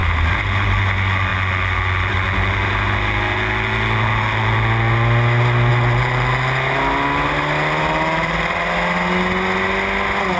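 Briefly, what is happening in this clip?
Van Diemen Formula Renault single-seater's four-cylinder racing engine at full race pace, heard from the cockpit. Its pitch climbs through each gear and drops sharply at every upshift.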